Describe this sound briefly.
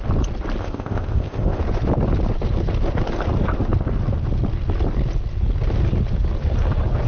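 Wind buffeting the microphone of a camera on a moving mountain bike: a steady low rumble, with many small clicks and knocks from the bike jolting over rough ground.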